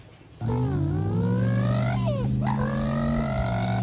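A small dog howling, its pitch gliding up and down in long wavering calls, starting about half a second in, with a steady low drone under it.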